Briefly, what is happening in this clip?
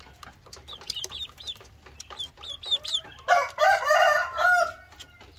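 Chickens in a coop.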